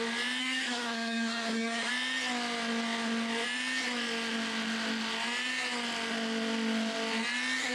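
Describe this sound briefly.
Electric concrete immersion vibrator (poker) running with a steady high hum.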